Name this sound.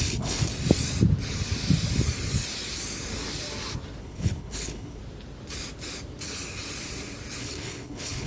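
angle grinder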